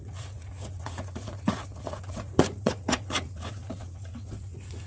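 Light plastic clicks and taps from a lawn mower's plastic air filter cover being pressed back into place and its knob screwed down, with a cluster of sharp clicks about two to three and a half seconds in.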